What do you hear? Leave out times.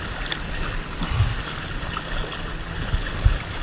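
Kayak paddle strokes splashing and dripping in lake water alongside a plastic kayak, with a few low thumps.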